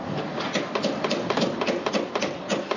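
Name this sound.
hand tools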